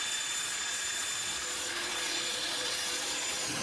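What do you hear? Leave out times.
Electric demolition hammer's motor running free without hammering, a steady hiss with a high whine.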